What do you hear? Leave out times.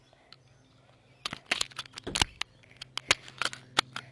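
Handling noise from a camera held in small hands.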